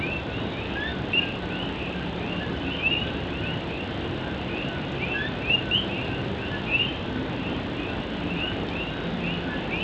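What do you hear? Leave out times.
A dense chorus of Puerto Rican coquí frogs: many overlapping short, high, rising chirps repeating without pause.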